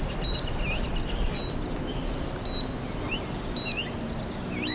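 A drone's handheld remote controller beeping, short high beeps about once a second, as it signals the return-home flight. Wind rumbles on the microphone underneath, with a few bird chirps.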